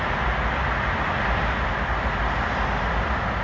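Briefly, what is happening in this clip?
Steady distant city traffic noise: an even rumble and hiss with no single vehicle standing out.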